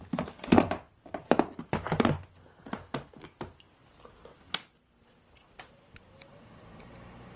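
Plastic True Living box fan being handled and set down: a run of knocks and rattles, then a sharp click a little past the middle. After that the fan starts running, a steady whoosh with a low hum that gradually builds toward the end.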